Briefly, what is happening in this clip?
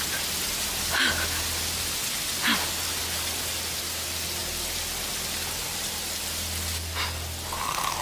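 Steady rushing water of a forest waterfall.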